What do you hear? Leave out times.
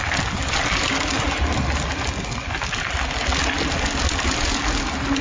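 Mountain bike riding down a gravel forest trail, heard from a handlebar-mounted camera. The tyres crunch over loose stones and the bike rattles, with many small ticks and a steady low rumble underneath.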